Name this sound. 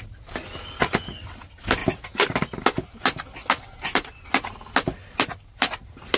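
ladle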